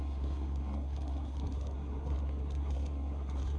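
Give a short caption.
Open GBS Zero sports car driving at steady road speed: its engine running in a steady note under heavy wind and road rumble on the microphone.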